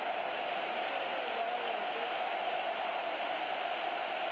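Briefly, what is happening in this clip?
Large stadium crowd of football supporters singing a chant together, loud and steady without a break.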